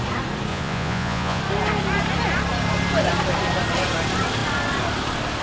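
Busy night-street ambience: voices of people chatting around the walker, over a motor vehicle engine running close by that stops or fades about a second before the end.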